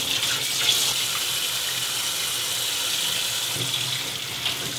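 Kitchen tap running steadily into a stainless steel sink, the stream splashing over a split rockfish as hands rinse out its gills and innards.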